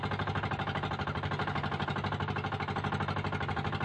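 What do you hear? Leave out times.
Engine of a motorized outrigger fishing boat (bangka) running steadily under way at trolling speed, with a fast, even knocking beat.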